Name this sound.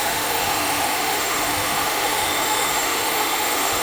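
heat gun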